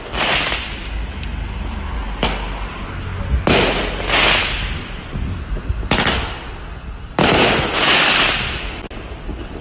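Fireworks going off: four loud bangs a few seconds apart, with a smaller pop between the first two, each bang followed by about a second of crackling hiss.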